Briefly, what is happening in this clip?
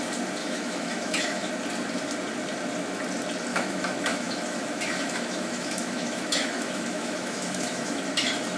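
Cornstarch-coated pork pieces deep-frying in hot oil with a steady sizzle, while a metal slotted spatula stirs them and knocks against the pan now and then.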